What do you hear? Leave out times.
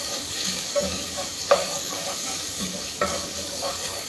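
A spoon stirring in a metal cooking pot, clinking and knocking irregularly against its sides with a short ring, over a steady sizzle of food frying in the pot.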